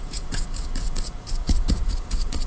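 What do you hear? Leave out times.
Flat paintbrush loaded with acrylic paint scrubbing across paper in quick, scratchy back-and-forth strokes, with a few brief pauses.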